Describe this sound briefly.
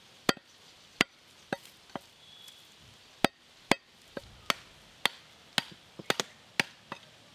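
A machete chopping goat meat and rib bones on a wooden log chopping block.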